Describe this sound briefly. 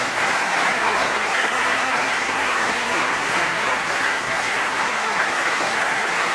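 Concert audience applauding steadily after the final chord, the clapping even and sustained throughout.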